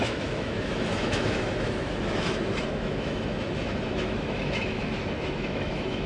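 Freight train of tank wagons rolling past at speed, wheels clattering over rail joints in an irregular clickety-clack over a steady rumble.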